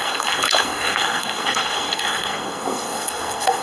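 Wooden stick stirring timber preservative in a bucket: the liquid swishes and sloshes, and the stick knocks sharply against the bucket, loudest about a second in and again near the end.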